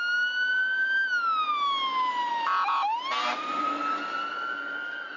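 Fire engine siren wailing in slow rising and falling sweeps, broken about two and a half seconds in by a short blast of another tone. The wail then drops in pitch and fades as the truck passes.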